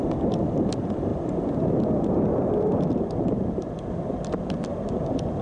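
Wind noise on the camera's microphone, a steady low rumble, with scattered sharp ticks of raindrops striking the camera.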